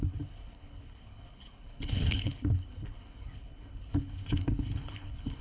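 Water sloshing and knocking against a camera held at the water's edge: a louder splash about two seconds in, then scattered small knocks and taps.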